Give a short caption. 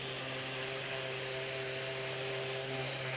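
Dual-action sander with an 80-grit disc running steadily, its pad sanding down a plastic weld. A constant motor hum with a hiss of abrasive on plastic.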